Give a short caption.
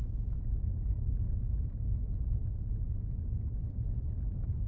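Car driving on the road.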